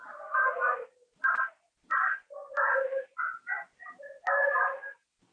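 A quiet, indistinct voice in short broken bursts, heard over a video-call connection.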